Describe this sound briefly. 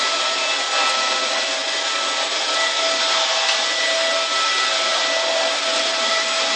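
Dyson DC24 upright vacuum cleaner running steadily with a constant motor whine while it vacuums a rug and wooden floor.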